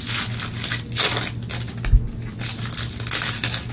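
Foil trading-card packs of Panini Phoenix football being crinkled and torn open by hand: irregular crackling rustles throughout, with a louder crackle about a second in. A short low thump about two seconds in.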